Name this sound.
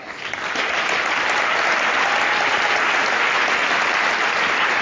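audience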